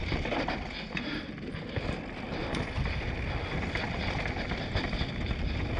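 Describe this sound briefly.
Mountain bike rolling fast down a dry dirt singletrack, its knobby tyres rumbling over the ground and the bike clattering over small bumps, with wind buffeting the body-mounted action camera's microphone.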